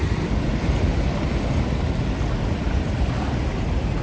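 Steady rush of river water pouring over a check dam's crest and down its spillway, with wind on the microphone.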